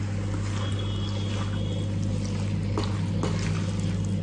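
Wooden spatula stirring chicken livers and masala in a steel kadai, with two short scrapes or knocks against the pan about three seconds in, over a steady low hum.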